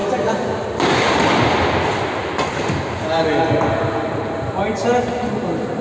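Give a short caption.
Badminton rackets striking a shuttlecock during a rally.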